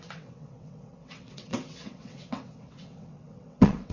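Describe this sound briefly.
Kitchen handling noises: a few light knocks and taps as a plastic sugar container and utensils are handled.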